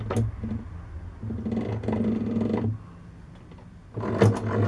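Metal lathe being worked by hand, its slide and toolpost moving: a click near the start, then two short stretches of mechanical whirring, the second one ending with a few clicks.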